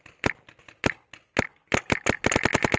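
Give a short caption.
Shocker RSX electropneumatic paintball marker firing.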